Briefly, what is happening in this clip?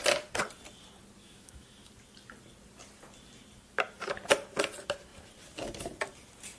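Handling of a plastic drinking bottle: a cluster of faint clicks and crackles, a quieter stretch.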